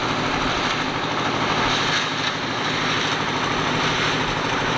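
A concrete mixer's small engine running steadily at a constant speed.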